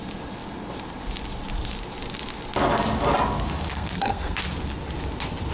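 Fried rice sizzling and crackling in a hot stone pot (dolsot), with scattered sharp clicks. It is quieter at first and grows louder about two and a half seconds in.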